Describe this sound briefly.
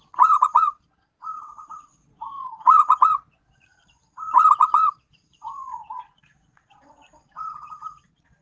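Zebra dove (perkutut) cooing.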